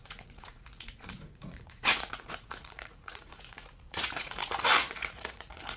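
Foil wrapper of a baseball card pack crinkling as it is handled and ripped open. Scattered crackles, with louder bursts about two seconds in, around four to five seconds in, and just before the end.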